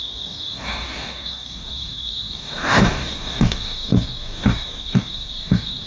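A short rush of noise, then six sharp knocks evenly spaced about two a second.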